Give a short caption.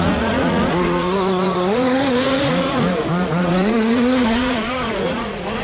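Several radio-controlled short course trucks racing, their motors repeatedly rising and falling in pitch as they accelerate out of corners and ease off into them.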